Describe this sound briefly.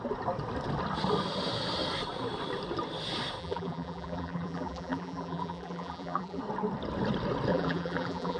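Scuba breathing heard underwater through a regulator.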